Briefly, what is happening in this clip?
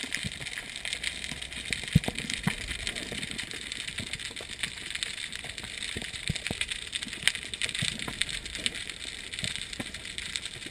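Underwater reef ambience through a camera housing: the steady, dense crackle of snapping shrimp, with a few sharper knocks now and then.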